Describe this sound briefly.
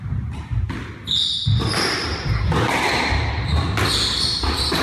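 Squash rally: the ball cracking off the rackets and walls again and again, echoing in the court, with short high squeaks of shoes on the hardwood floor between hits.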